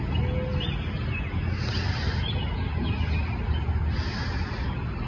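Outdoor morning ambience: a steady low rumble with a few short bird calls scattered through it.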